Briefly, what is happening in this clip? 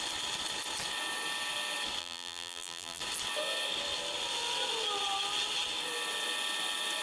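Pillar drill running with a steady motor hum, with sharp clicks and rattles at a few moments as the bit is fed into a wooden board.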